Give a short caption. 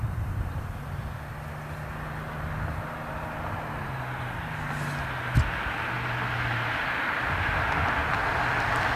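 A Buick sedan escort car drives up and passes close by.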